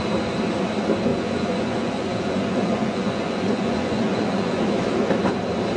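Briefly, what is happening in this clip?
A train running on rails, with a steady rumble and the clickety-clack of wheels over rail joints.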